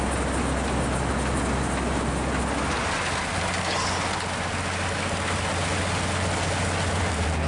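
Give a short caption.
Railway rotary snow plow at work: a steady low engine drone under a constant hiss of snow being churned and thrown.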